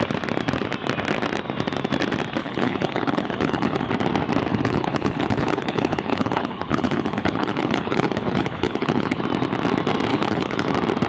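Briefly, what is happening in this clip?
A large professional aerial fireworks display firing a dense barrage: many shells bursting at once in an unbroken run of bangs and crackling, with a few sharper cracks standing out.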